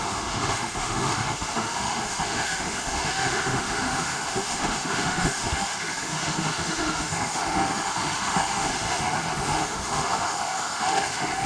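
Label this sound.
vehicle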